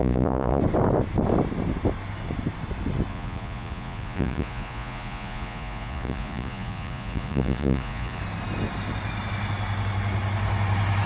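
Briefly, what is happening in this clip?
Diesel railcar (erixx Alstom Coradia LINT) running past on the track.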